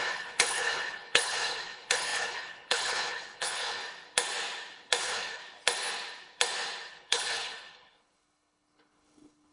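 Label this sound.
hammer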